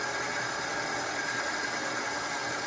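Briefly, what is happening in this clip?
Knee mill running, its cutter machining a cast intake manifold clamped in a fixture. A steady machine noise with a few held whining tones starts suddenly and does not change.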